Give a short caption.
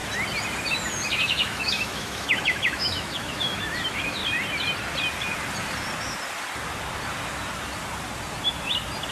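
Many small birds chirping and twittering over a steady background hiss.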